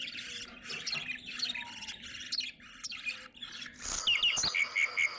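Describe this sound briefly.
A flock of budgerigars chirping and chattering.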